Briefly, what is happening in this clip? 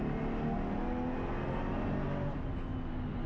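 BMW M4 race car's S55 inline-six, converted to a single turbo, run hard on track.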